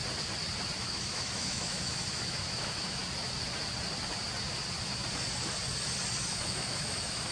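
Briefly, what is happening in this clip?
Steady high-pitched drone of insects in the forest.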